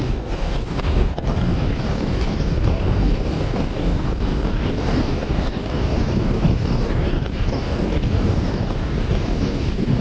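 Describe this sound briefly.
Heavy wind noise on the microphone at road speed, steady throughout, with a Kawasaki Ninja 1000's inline-four engine running underneath at a steady cruise.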